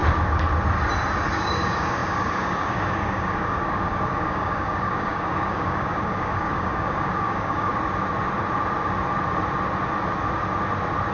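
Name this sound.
train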